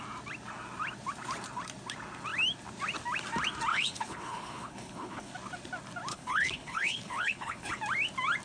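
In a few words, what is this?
guinea pig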